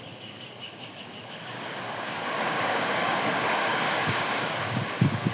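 A small wave breaks on a sandy beach, its wash swelling to a peak about two and a half seconds in and then fading. Near the end, wind starts buffeting the microphone with irregular low thumps.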